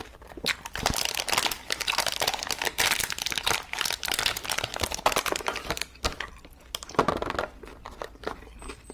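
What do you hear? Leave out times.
Plastic candy wrapper being crinkled and handled close to the microphone: a dense run of crackles.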